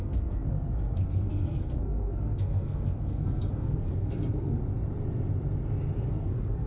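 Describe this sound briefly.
Steady low rumble inside a ropeway gondola cabin as it runs along the cable.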